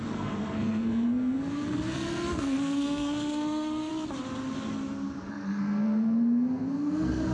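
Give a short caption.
GT3 race cars accelerating along the circuit, engines climbing in pitch and dropping sharply at each upshift, one shift after another, with more than one car heard at once.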